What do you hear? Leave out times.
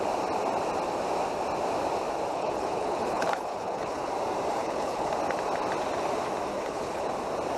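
A steady, even rushing noise that does not change.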